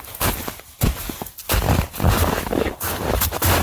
Walking through ankle deep snow.
crunch, footstep, step, walk, walking